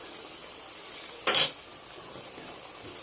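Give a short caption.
A pot of sauce simmering and bubbling, with a few sharp taps of a utensil against the metal pot.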